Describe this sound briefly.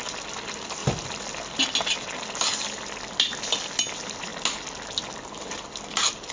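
Tomato sauce sizzling and bubbling in a stainless steel pot, with a steady hiss.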